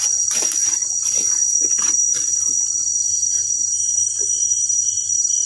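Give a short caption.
Tropical rainforest insect chorus: a steady high-pitched buzz throughout.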